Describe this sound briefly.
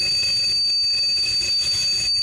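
Freight train's steel wheels squealing steadily on a tight curve, several high tones sounding at once, over the low rumble of the passing boxcars.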